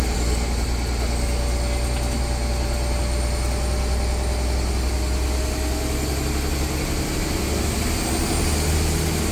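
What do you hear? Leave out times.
Alexander Dennis Enviro500 double-decker bus's diesel engine running, with a steady low rumble and whining tones that rise and fall in pitch.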